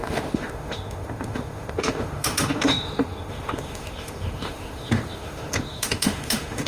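A Rabaconda manual motorcycle tire changer worked by hand: its bar swings around the wheel as the duck head rolls the last section of the tire bead onto the rim. Scattered clicks and knocks, with a few faint squeaks between them.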